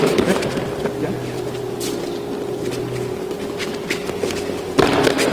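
Sharp slaps and thuds of a point-fighting drill exchange, gloved strikes and bare feet on the mats. They come in a quick flurry at the start and another about five seconds in, with quieter shuffling between.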